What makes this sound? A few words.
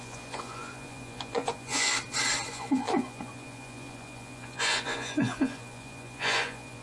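computer keyboard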